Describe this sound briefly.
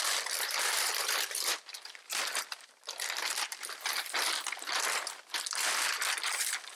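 Large plastic camo tarp crinkling and rustling in irregular bursts as it is handled and spread over the shelter frame.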